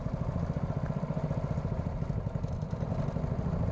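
Small boat engine running steadily at low speed, with an even, rapid putter.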